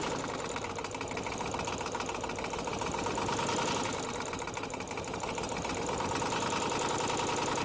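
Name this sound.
diesel engine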